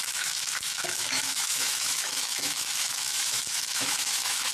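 Peeled shallots, garlic and ginger sizzling in hot oil in a kadai as the shallots are tipped in and stirred with a spatula. A steady frying hiss runs under scattered small clicks of onions and spatula against the pan.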